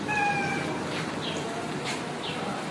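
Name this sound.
cat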